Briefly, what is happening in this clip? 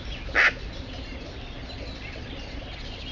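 Eurasian magpie chattering.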